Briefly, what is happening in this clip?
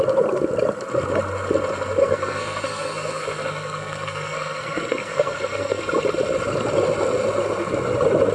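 Underwater noise picked up by a diving camera: a dense crackling and gurgling of water and bubbles.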